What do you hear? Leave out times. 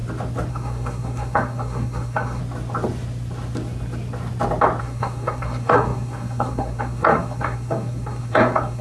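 Slotted solid-brass screws being turned by hand with a flat-blade screwdriver to fix a twist door bell to a door.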